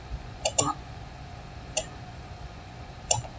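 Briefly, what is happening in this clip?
Computer mouse button clicking.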